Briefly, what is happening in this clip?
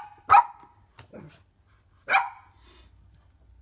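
Cavalier King Charles spaniel puppy barking: short, sharp, high barks in quick runs of two to four, with brief pauses between the runs.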